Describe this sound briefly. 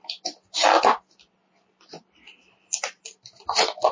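Cardboard box being opened by hand: flaps and tuck tabs scraping and crackling in a run of short bursts.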